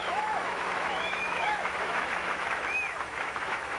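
Bowling-centre audience applauding a shot, a dense spell of clapping with a few high calls over it.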